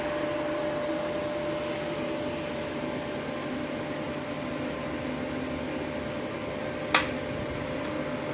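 Steady hum of a switched-on inverter TIG welder's cooling fan, with a thin steady whine over it and one short sharp click about six and a half seconds in.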